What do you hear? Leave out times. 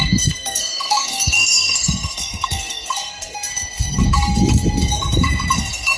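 Cowbells on grazing alpine livestock clanking and ringing irregularly as the animals move.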